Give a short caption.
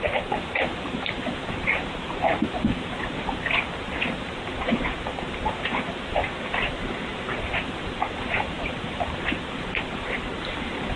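Mother cat licking a newborn kitten clean: faint, irregular wet licking and mouth clicks.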